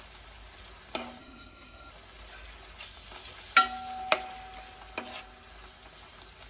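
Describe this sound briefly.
Masala-coated fish pieces sizzling as they shallow-fry in oil in a metal kadai.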